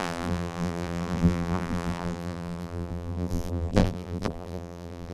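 Car pulling up with its engine running low, then two sharp clicks about half a second apart as its door is unlatched and swung open.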